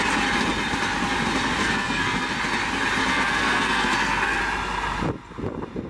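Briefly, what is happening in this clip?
WAP-7 electric locomotive's shrill horn sounding a long blast and a short one over a steady hum.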